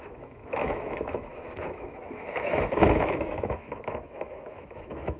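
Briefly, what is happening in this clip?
Paper takeout bag rustling and crinkling as a hand rummages inside it.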